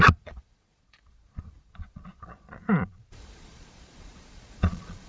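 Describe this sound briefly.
An action camera being handled.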